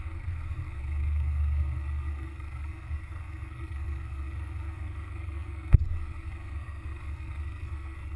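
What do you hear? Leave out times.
Car driving on beach sand, heard from a camera mounted low on the car's side: steady engine rumble and tyre and wind noise.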